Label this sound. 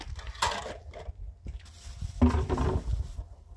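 plastic plates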